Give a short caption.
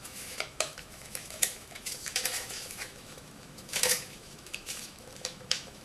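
Origami paper being folded by hand on a table: irregular crisp rustles and sharp crackles as flaps are turned and creases pressed down, with short pauses in between.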